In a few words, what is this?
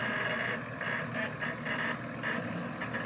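car engine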